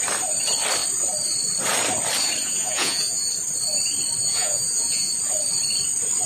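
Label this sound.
insects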